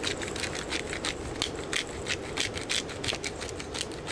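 Pepper grinder being twisted, cracking peppercorns: a rapid, irregular run of dry crackling clicks, several a second.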